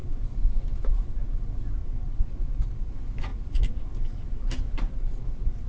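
Steady low rumble of background noise, with a few sharp clicks in the middle, which are mouse clicks while drawing shapes in the program.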